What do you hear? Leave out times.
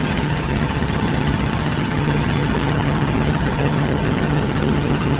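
Tractor engine idling steadily.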